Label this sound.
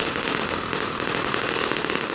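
model engine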